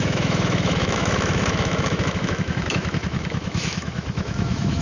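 Small motorcycle engine running while riding, a rapid, even putter that eases a little after the first second.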